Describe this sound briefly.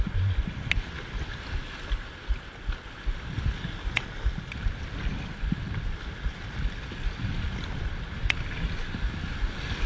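Whitewater rushing and wind buffeting the microphone on an inflatable kayak.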